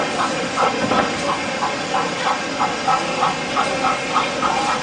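Sound-fitted model steam locomotive chuffing slowly in an even rhythm, about four beats a second, over a steady background hum.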